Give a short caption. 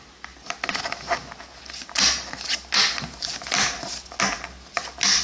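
Battle Spirits trading cards being flicked off a hand-held stack one by one.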